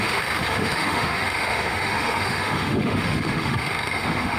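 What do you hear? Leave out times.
Sonalika tractor's diesel engine running steadily under load while driving a rotavator that churns through dry soil.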